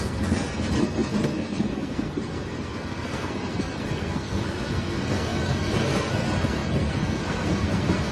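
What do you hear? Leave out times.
A mixed freight train's cars rolling steadily past: a continuous rumble of steel wheels on rail, with clicks as the wheels cross rail joints.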